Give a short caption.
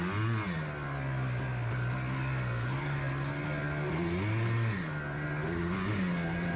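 1994 Yamaha Blaster 200's single-cylinder two-stroke engine running under way, its pitch rising and falling again and again as it revs up and eases off.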